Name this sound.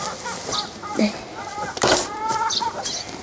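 axe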